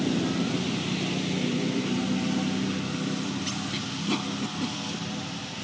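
A motor engine running steadily, slowly fading, with a few sharp clicks about four seconds in.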